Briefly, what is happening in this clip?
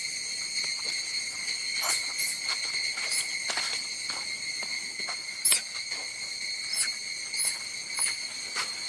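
Steady, high-pitched insect drone on one unchanging pitch.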